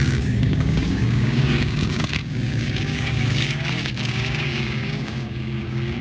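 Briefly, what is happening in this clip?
Sand rail engines running hard and revving as the cars slide across packed sand, the revs rising and falling.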